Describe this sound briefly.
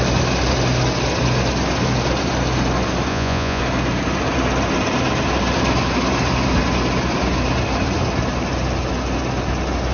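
Deutz-Fahr 4080 HTS Topliner combine harvester running stationary, giving a steady, loud, even drone with a deep hum underneath.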